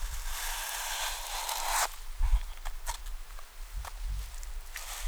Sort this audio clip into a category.
Sound effects > Human sounds and actions